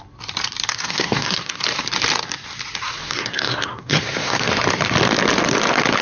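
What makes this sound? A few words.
foil wrapper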